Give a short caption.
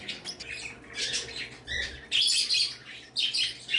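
A room full of pet budgies, cockatiels, canaries and other small parakeets chirping and chattering at once, with frequent short squawks over one another.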